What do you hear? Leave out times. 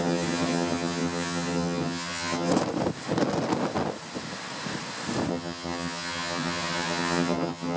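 Heavy ocean surf breaking and rushing around rocks, a continuous surging roar that swells and ebbs, mixed with gusting wind buffeting the microphone.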